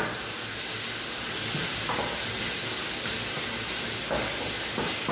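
Tomato-and-spice masala sizzling steadily in a frying pan while it is stirred with a wooden spatula, with a few soft knocks of the spatula against the pan.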